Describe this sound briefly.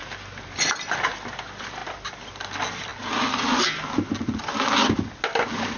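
A truck's rear wheel and tire being pulled off the hub studs and set down on the ground: a string of metallic clinks and a few short scrapes.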